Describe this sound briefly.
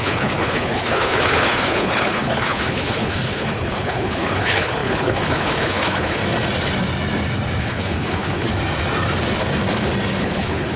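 CSX mixed manifest freight train rolling by, with steel wheels clicking over the rail joints on top of a steady low rumble.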